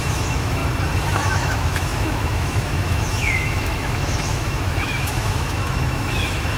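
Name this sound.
animal calls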